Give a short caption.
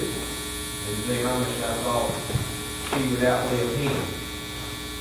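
Indistinct speech from people in the room, over a steady electrical hum and buzz.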